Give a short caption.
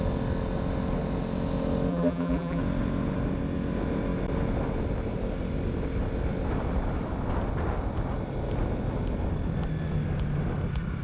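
Motorcycle engine running at a steady cruise, its pitch drifting a little up and down, with heavy wind rumble on a helmet-mounted microphone.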